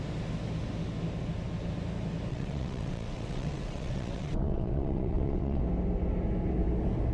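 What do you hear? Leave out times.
A four-wheel-drive ute driving on beach sand: engine and tyre noise.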